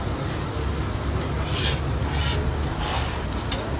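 A burger bun toasting face-down in melted fat on a flat-top griddle, sizzling steadily, with a few brief louder hisses over a low steady hum.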